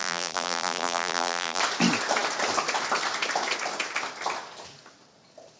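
Audience applauding, dying away about five seconds in.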